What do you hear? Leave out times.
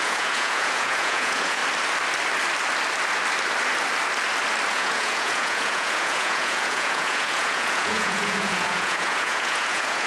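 Audience applauding steadily: a sustained wash of many hands clapping at an even level throughout.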